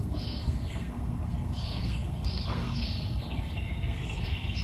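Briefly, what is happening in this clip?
Outdoor ambience: a low, steady rumble with faint, scattered bird chirps.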